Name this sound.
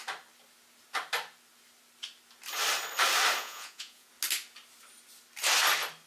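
cordless drill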